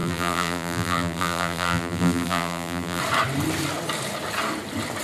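Milk squirting into a pail as a Gir cow is milked by hand, a hiss repeated in quick rhythmic squirts.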